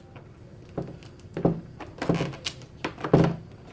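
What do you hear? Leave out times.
A few short, faint rustles and light taps of tape being peeled back and wire leads being pulled out of a plastic channel on a refrigerator ice maker cover.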